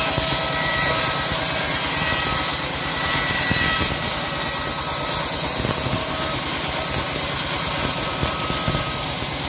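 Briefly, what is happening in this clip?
Homemade band sawmill running steadily.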